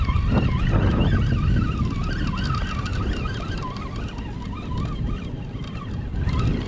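Spinning fishing reel being cranked steadily under load, its gears giving a whine that wavers in pitch with the turning of the handle, over a low rumble of wind on the microphone.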